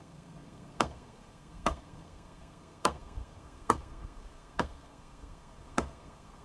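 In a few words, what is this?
ticking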